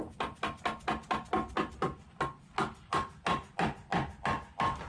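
Rubber mallet tapping a tight-fitting stainless steel skeg guard up onto an outboard motor's aluminum skeg: a rapid run of about twenty taps, roughly four a second, each with a short metallic ring.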